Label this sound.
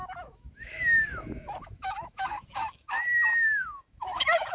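turkey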